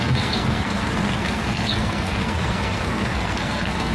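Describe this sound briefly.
Water trickling steadily through an artificial garden stream, over a low background rumble.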